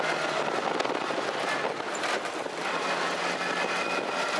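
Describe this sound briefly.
Steady outdoor noise at a harness-racing track as trotters pulling sulkies go past, with a faint voice in the background.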